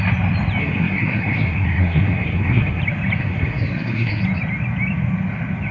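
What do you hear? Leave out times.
Norfolk Southern freight train cars rolling past with a steady low rumble that eases off slightly.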